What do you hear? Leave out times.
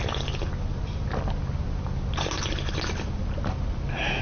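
Slurping and gulping of pickled-radish brine drunk straight from a small plastic tub, in three bouts.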